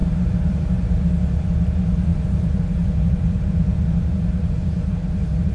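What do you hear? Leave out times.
A steady low rumbling drone that holds unchanged throughout, with a faint higher hum over it; an ominous ambient bed laid under the silent séance scene.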